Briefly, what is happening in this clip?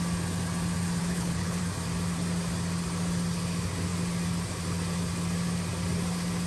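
Ford 400 cubic-inch V8 of a 1978 Ford Ranchero GT idling steadily with the hood open, an even low hum.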